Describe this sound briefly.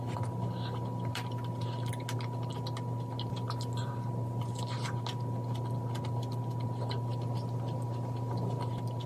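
Close-up chewing and biting of a cream-filled macaron, with scattered soft crunches and a few sharp clicks, over a steady electrical-sounding hum.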